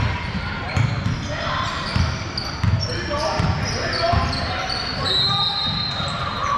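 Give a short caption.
Basketballs bouncing on a hardwood gym floor during play, echoing in a large hall, under a steady mix of indistinct players' and spectators' voices. A few short high-pitched squeaks come through now and then.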